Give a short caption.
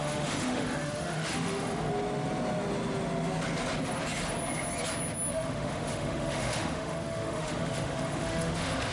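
An Autocar ACX CNG garbage truck running steadily while the hydraulics of its McNeilus Zero Radius automated arm whine, the pitch shifting up and down as the arm grabs, lifts and dumps carts. Repeated knocks and clatter of carts and falling trash run through it.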